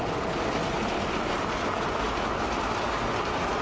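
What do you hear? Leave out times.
Model subway train running along three-rail model track, a steady whirring of motor and wheels heard from on board.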